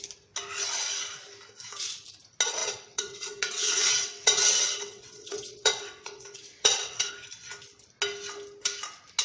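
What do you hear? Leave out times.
Steel spoon scraping and knocking against a stainless-steel pan as the oil tempering of fried dal and curry leaves is scraped out into a steel bowl of ground masala: a long irregular run of metallic scrapes and clinks.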